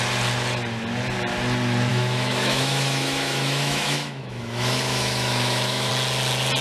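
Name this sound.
tractor engine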